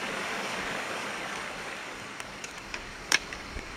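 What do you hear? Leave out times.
Steady rushing noise of running water.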